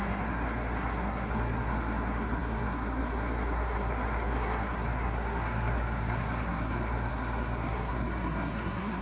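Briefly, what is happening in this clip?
Case IH 7130 Magnum tractor's six-cylinder turbo diesel idling steadily.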